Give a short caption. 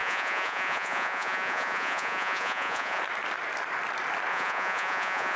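Theatre audience applauding.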